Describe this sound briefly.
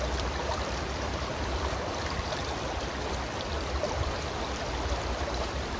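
Shallow stream running over a rocky riffle: a steady rush and ripple of flowing water.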